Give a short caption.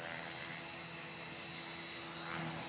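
Align T-Rex 450 Pro electric RC helicopter hovering, a steady high-pitched motor whine over the buzz of the spinning rotors, swelling and fading as it moves.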